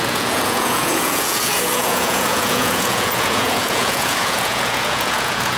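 Model trains rolling past close by on the layout's track, a steady rumble of wheels on rails that swells slightly about half a second in.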